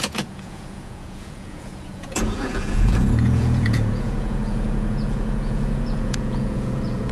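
A few sharp clicks, then the 2002 Proton Perdana's V6 engine is cranked and catches about two and a half seconds in. It flares in revs for about a second, then settles to a steady fast idle.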